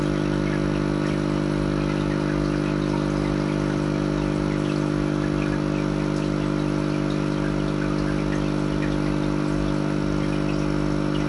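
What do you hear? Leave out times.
Aquarium filter motor running with a steady electrical hum, with faint scattered crackle on top.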